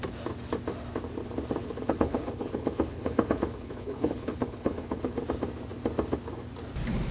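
Paintbrush mixing watercolor paint in a plastic palette well: faint, irregular little clicks and scrapes, several a second, as the brush works against the plastic.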